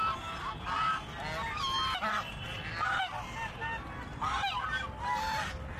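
A flock of domestic geese honking, with many short calls overlapping one after another over a steady low background noise.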